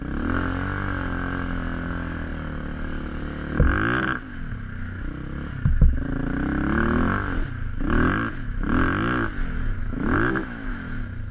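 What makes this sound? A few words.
ATV engine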